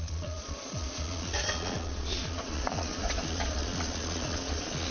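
Lamb T-bone pieces sizzling as they fry in a hot pan, with scattered light knife taps on a cutting board as pistachios are chopped. Underneath runs a low, repeating thumping beat.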